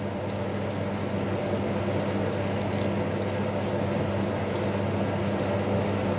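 Steady drone of a commercial kitchen extractor fan, with a constant low hum.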